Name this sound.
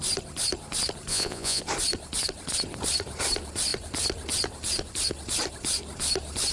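air pump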